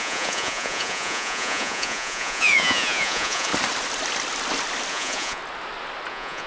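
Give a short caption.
Steady rushing of running water.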